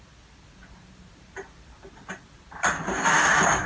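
A couple of faint clicks, then about three seconds in the carriage of a knitting machine is pushed across the metal needle bed, knitting a row. It makes a loud sliding clatter lasting about a second, and the return pass for the next row starts at the very end.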